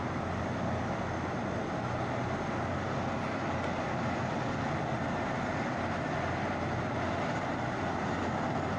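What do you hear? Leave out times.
Diesel engine of a semi-truck running steadily as the tractor-trailer moves slowly at low speed.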